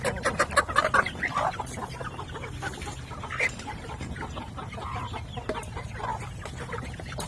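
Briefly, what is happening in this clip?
A flock of chickens clucking while feeding.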